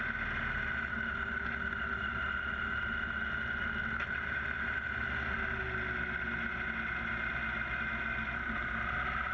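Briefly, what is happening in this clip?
2016 Victory Cross Country 8 Ball's V-twin engine running steadily under way, its pitch rising and falling gently as the motorcycle rides through the curves.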